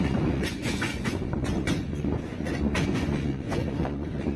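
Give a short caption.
Express passenger train running along the track, heard from the side of its coach: a steady rumble of wheels on rail with irregular sharp clicks and clacks as the wheels cross rail joints.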